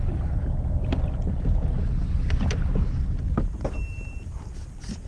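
Wind on the microphone and water splashing at the side of a fishing kayak: a steady low rumble with scattered short, sharp clicks and splashes, and a short beep about four seconds in.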